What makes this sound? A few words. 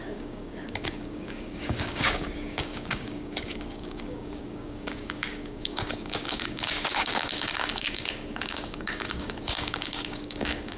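card pack wrapper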